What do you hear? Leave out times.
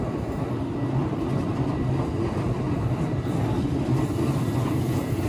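An electric commuter train passing close by over a level crossing.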